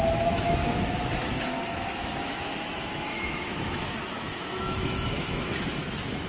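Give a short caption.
Electric multiple-unit train pulling out of the station: its inverter-driven traction motors whine in several rising glides as it picks up speed over the rumble of the cars. Two sharp clicks stand out, and the sound fades as the train draws away.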